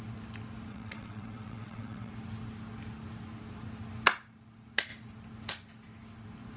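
Three crisp finger snaps about 0.7 seconds apart, the first the loudest, over a steady low room hum that drops away at the first snap.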